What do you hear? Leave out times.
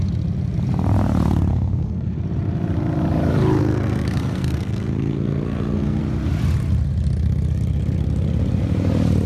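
A long line of motorcycles, mostly large touring bikes, riding past one after another with their engines rumbling.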